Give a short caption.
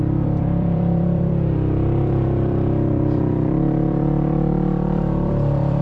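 Side-by-side UTV engine heard from on board, running under varying throttle with its pitch rising and falling as it crawls up a rutted dirt trail.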